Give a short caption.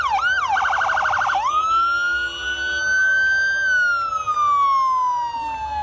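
Several emergency vehicle sirens sounding at once, slow rising and falling wails that switch several times into short stretches of fast yelping, with low engine rumble from the passing convoy beneath.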